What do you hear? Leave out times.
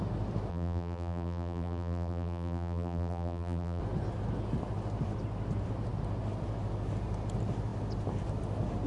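Steady low rumble of wind on the microphone, with faint hoofbeats of a horse cantering on a sand arena.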